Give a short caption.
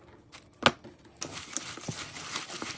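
Disposable plastic glove crinkling as a gloved hand tosses seaweed with red pepper dressing in a plastic bowl.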